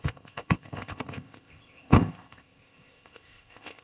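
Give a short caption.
Steady high-pitched insect chorus.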